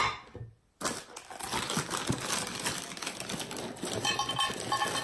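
A cardboard box of vanilla wafers being picked up and handled, crinkling and rustling with many small light clicks.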